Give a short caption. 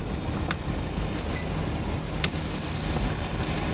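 Motorboat engine running at low revs with a steady low hum, the boat creeping forward on the throttles during a slow approach. Four light sharp ticks sound through it.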